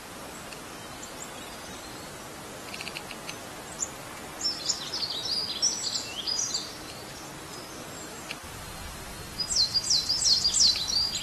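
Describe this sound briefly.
Small woodland songbirds singing.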